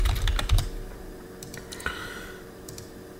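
Typing on a computer keyboard: a quick run of key clicks that stops about half a second in, followed by a few scattered single clicks.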